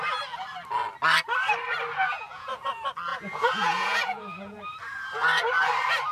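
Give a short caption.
A flock of domestic geese honking loudly, many calls overlapping in a continuous chorus.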